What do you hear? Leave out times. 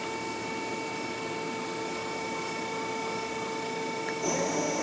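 Okuma & Howa ACT-3 CNC lathe spindle running in low gear and spinning its three-jaw chuck: a steady mechanical whine with two held tones.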